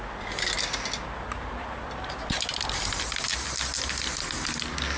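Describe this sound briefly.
Aerosol spray-paint can hissing in short sprays, mixed with crinkling and clicking handling noises over the wet painting.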